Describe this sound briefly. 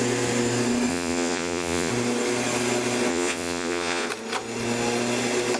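Bosch Rotak 32 electric rotary lawnmower running steadily while cutting grass and weeds, its motor and blade giving a constant whining hum, with a few brief dips in level.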